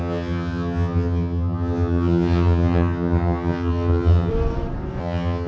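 A pack of Legends cars with motorcycle engines running at caution pace. Several overlapping engine notes drift up and down in pitch over a low rumble.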